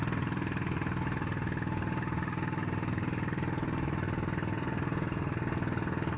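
Engine of a motorized outrigger boat (bangka) running steadily under way, a fast, even firing beat with no change in speed.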